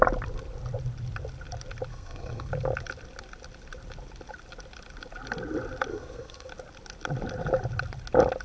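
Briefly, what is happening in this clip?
Muffled underwater sound of shallow seawater heard through an action camera.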